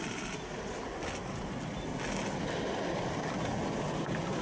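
Steady rushing noise of the fire at the exploded Epsilon S solid rocket motor's test stand, with one short click about four seconds in.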